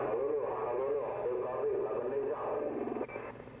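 An incoming voice transmission heard from the speaker of an HR2510 10-meter transceiver: a thin, hissy radio voice whose words are not clear. It ends about three and a half seconds in. It is a distant station's call, which the operator copies loud and clear.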